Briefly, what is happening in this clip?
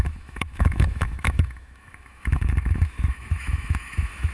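Wind rushing over a paraglider pilot's camera microphone during launch and flight.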